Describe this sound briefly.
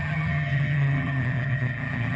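BMW S1000RR inline-four engine running at track speed under steady wind rush.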